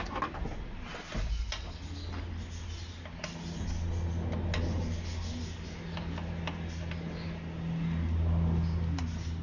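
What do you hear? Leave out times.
Sharp metallic clicks and taps of a small hand tool working on the throttle-body linkage brackets of an individual-throttle-body intake, irregular and spread out, over a low steady hum.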